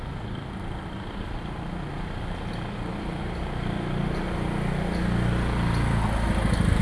Ln., Sec., Heping E. Rd., Da’an Dist., Taipei City - walking in the Street
walking in the Street
Da’an District, Taipei City, Taiwan, 28 July 2015